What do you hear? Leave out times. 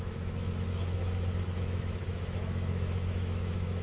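Narrowboat's inboard engine running steadily at low speed: a constant low drone, heard from on board.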